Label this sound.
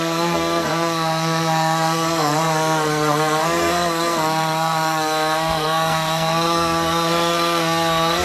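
chainsaw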